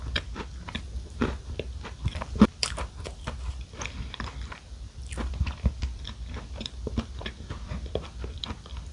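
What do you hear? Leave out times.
Close-miked biting and chewing of a chocolate cupcake topped with a Crown Sando sandwich biscuit: crisp crunches and crackles throughout.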